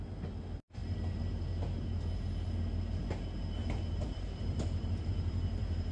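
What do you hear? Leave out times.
Passenger train rolling slowly into a station: a steady low rumble of the coach's wheels on the rails, with occasional sharp clicks.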